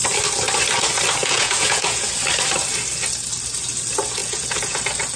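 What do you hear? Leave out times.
Butter melting and sizzling in a nonstick frying pan.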